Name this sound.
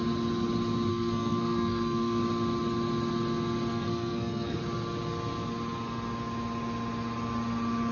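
hydraulic pump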